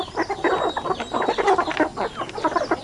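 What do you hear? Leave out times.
A flock of hens and roosters clucking, with many short, overlapping calls.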